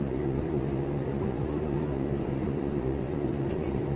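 Airliner cabin noise in flight: the steady, low-pitched drone of jet engines and airflow heard from a window seat.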